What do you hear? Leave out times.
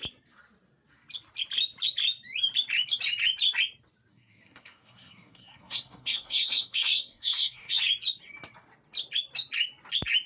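Javan mynas (jalak kebo) squabbling in an aviary.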